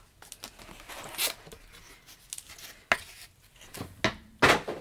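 Paper and cardboard packaging being handled: a card and printed sheets rustling and sliding in a cardboard box, with a few sharp clicks and crinkles, the loudest about three and four and a half seconds in.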